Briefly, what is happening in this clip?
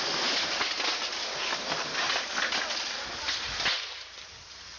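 Skateboards rolling on concrete, with scattered clacks and knocks of boards and wheels, under a loud, constant rushing noise from the camcorder's overloaded microphone.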